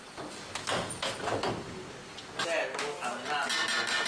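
A metal drawer of a stainless steel rice noodle roll steamer is slid out with several sharp knocks and clunks. From a little past halfway, a steel scraper clatters and scrapes across the metal steaming tray as the rice sheet is rolled off.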